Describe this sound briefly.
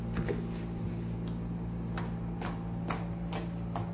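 Thick fluffy slime being squeezed and stretched by hand, giving irregular sharp pops and clicks as trapped air bursts.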